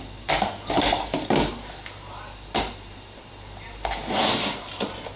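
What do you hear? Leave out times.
Metal spoons clicking against plastic tubs while stirring and lifting homemade slime.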